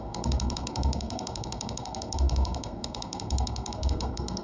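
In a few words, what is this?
computer mouse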